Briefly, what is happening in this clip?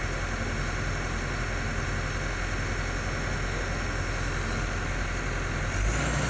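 Caterpillar tracked excavator's diesel engine running steadily at idle with a low, even hum.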